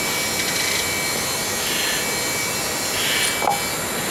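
Steady rainforest insect drone over a background hiss, with one sharp click about three and a half seconds in.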